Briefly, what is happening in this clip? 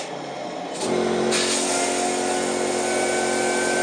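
Homemade jet engine's turbine driven by compressed air with gas burning in its combustion chamber: a steady rush of air with a whine that drifts slowly up and down in pitch, the engine not running on its own.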